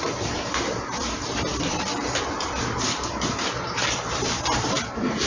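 Plastic packaging wrap rustling and crinkling in irregular bursts as it is handled.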